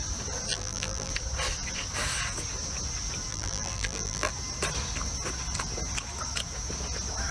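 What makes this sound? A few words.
rooster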